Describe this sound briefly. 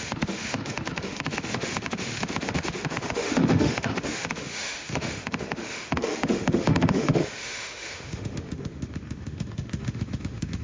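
Fireworks going off: ground-launched shots and crackling bursts overhead.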